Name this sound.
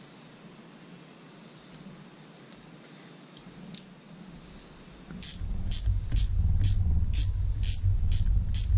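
ratchet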